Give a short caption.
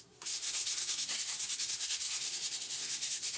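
Fine 600-grit sandpaper rubbed by hand in fast back-and-forth strokes over the painted wood of a small box, smoothing down the acrylic paint layer.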